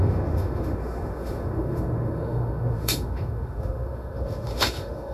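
Hand trowel scraping and digging in loose garden soil, fading off, with two sharp clicks around the middle and later on.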